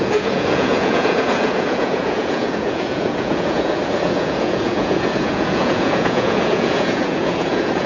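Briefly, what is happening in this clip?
BNSF freight train cars rolling past, a steady rumble of steel wheels on rail.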